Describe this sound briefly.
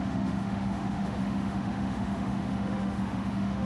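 Steady mechanical hum with an even hiss and a constant low drone, like a fan or heater motor running.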